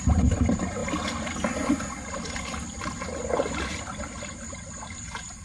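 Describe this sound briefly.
Water sloshing and splashing around a foldable kayak as it is launched and paddled, with irregular paddle strokes and drips.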